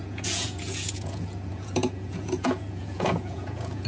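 Metal scissors cutting into a slime-filled rubber balloon stress ball. A soft rustling squish comes first, then three sharp snips about half a second apart, the middle one loudest, and a faint click near the end.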